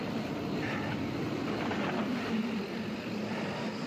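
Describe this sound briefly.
Wind buffeting an action camera's microphone, mixed with the rumble of mountain-bike tyres rolling over rough ground, as a steady, loud rushing noise.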